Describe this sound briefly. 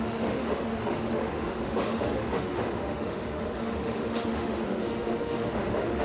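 Bombardier R143 subway car in motion.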